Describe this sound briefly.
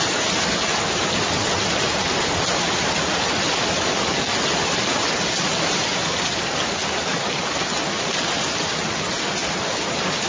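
Steady rainfall: an even hiss of rain with faint scattered ticks of individual drops.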